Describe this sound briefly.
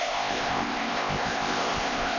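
Ferrari 599 GTB's V12 in Sport mode, heard from inside the cabin.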